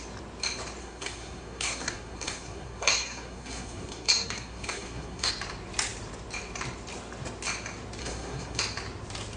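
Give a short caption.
Wooden nunchaku clicking and clinking as they are swung, caught and passed hand to hand around the waist and neck.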